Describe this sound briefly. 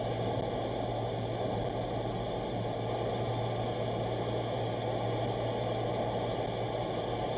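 Steady road and engine noise heard inside a car's cabin while driving through a highway tunnel.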